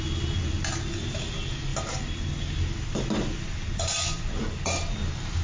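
Steel spoon scraping and knocking against a steel vessel and the pan as cooked, mashed moong dal is scooped out onto frying vegetables and stirred. There are about five sharp clinks and scrapes, the loudest about three seconds in, over a steady low sizzle from the pan.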